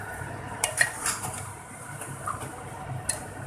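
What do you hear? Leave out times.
Steel ladle stirring thick curry masala in a metal cooking pot, scraping and clinking against the pot's sides and bottom.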